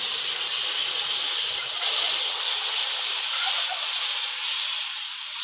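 Hot water hitting the hot oil in a kadai of frying elephant-foot yam pieces, giving a loud, steady sizzling hiss with steam that eases slowly toward the end.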